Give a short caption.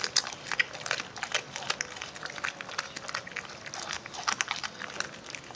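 American Pit Bull Terrier chewing and gnawing a raw turkey drumstick, with irregular sharp crunches and cracks.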